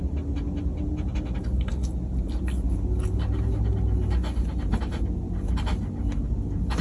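Mini cockapoo panting quickly and steadily, short breath after short breath.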